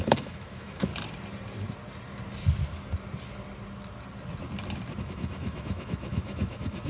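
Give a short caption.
Wax crayon scribbling on paper: quick back-and-forth colouring strokes, faint and continuous, with a few sharp taps of the crayon along the way.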